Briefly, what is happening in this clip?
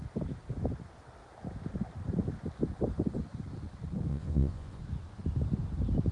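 Low, uneven rumble of wind noise on the microphone for most of the time.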